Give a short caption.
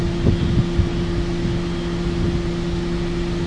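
A steady mechanical hum with two constant tones over a low wind rumble on the microphone.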